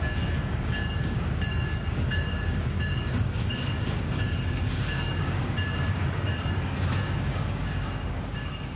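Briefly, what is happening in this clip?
Freight train with diesel locomotives running past, a steady heavy rumble with wheel noise.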